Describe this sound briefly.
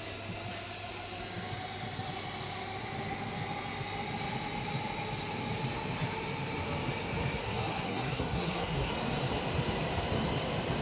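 Electric trains running through the station: a commuter train moves past with rail and wheel noise and a traction-motor whine that slowly rises in pitch.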